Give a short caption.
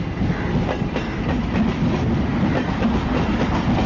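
Twin ALCo WDM-3A diesel locomotives, each with a 16-cylinder turbocharged ALCo 251 engine, chugging hard as they haul an express train past at speed, with wheels clattering over the rails.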